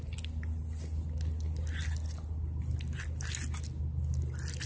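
A person chewing a mouthful of cheese-and-bean enchilada, with faint scattered mouth clicks.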